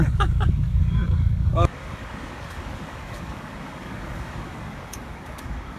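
Low road and engine drone inside a moving car's cabin, with faint voice or laughter over it. It cuts off abruptly about one and a half seconds in and gives way to quieter, steady outdoor noise.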